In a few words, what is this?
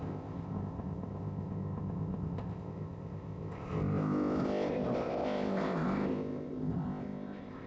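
car engine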